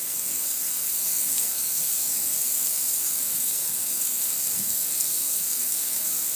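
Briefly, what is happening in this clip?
A jet of water spraying onto a gas grill, hissing steadily with splashing off the metal lid and panel.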